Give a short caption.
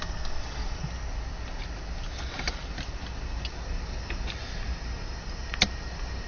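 Plastic wiring connectors and a gauge cluster being handled and clipped into a truck dashboard.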